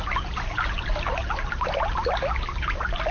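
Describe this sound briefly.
Shallow water lapping and trickling against the shore: a steady, dense patter of small splashes and drips.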